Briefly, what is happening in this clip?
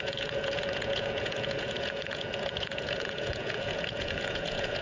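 Sound recorded through water by a submerged camera: a steady wash of noise with several humming tones and scattered faint clicks.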